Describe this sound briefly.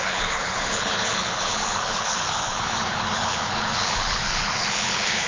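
Light single-engine propeller plane, a Cessna F172M Skyhawk with a four-cylinder Lycoming engine, running steadily and loudly as it rolls along the runway past the listener.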